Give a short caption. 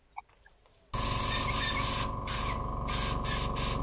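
Airbrush spraying paint: a steady hiss of air over a steady motor hum.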